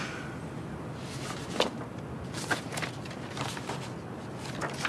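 Sheets of paper being handled, with soft rustling and a few light taps as documents are looked through, over quiet room tone.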